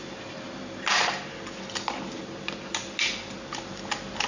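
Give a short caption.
Scattered clicks and ticks from a 1965 Canon Pellix 35mm SLR being handled while film is loaded, the film leader pressed onto the take-up spool.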